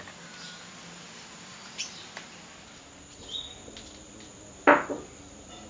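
Two sharp clatters of cookware being handled at a stove, one about four and a half seconds in and a second about a second later, each with a short ringing tail. Under them runs a faint, steady high insect drone, with one brief chirp before the clatters.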